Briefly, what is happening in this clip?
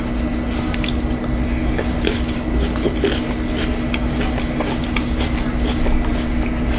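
Close-miked eating of deep-dish supreme pizza: forkfuls bitten and chewed with wet mouth sounds, swelling louder now and then. A few sharp clicks, over a steady low hum.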